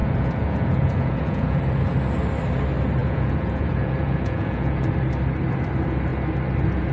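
Steady road and engine noise heard from inside a car moving at highway speed: a low drone under a constant tyre rush, after a momentary dropout at the very start.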